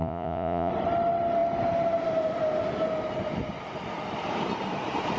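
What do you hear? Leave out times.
A WAG-9 electric locomotive sounds one long horn blast as it approaches. The horn grows louder.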